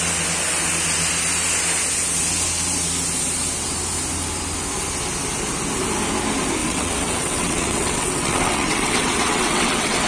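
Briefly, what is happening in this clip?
Sandblaster nozzle blasting abrasive with compressed air onto a motorcycle engine, a loud steady hiss.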